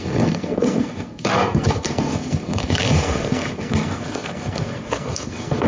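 A cardboard box sealed with clear packing tape being torn open and its flaps folded back: scraping, crackling and knocks of cardboard and tape, with a loud rip about a second in and another rough tearing stretch a little later.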